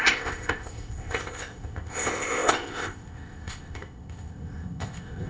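Clinks, knocks and clatter of metal tools and parts being handled, with a short, louder scraping burst about two seconds in. A faint low hum starts about three and a half seconds in.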